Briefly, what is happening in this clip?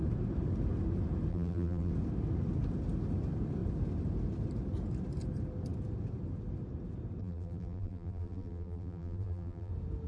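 Airbus A320 rolling out after touchdown, heard inside the cabin: a loud low rumble from the engines and wheels with a steady engine whine, easing gradually as the aircraft slows on the runway.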